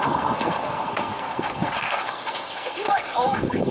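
Outdoor ambience of a small group walking, with footsteps and indistinct voices. There is a sharp click about a second in.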